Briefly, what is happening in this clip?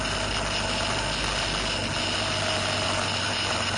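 Motorcycle engine running steadily at highway cruising speed, with wind and road noise rushing past, heard from on board the moving bike.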